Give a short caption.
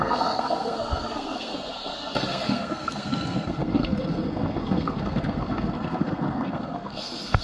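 Scuba diver breathing through a regulator, heard underwater.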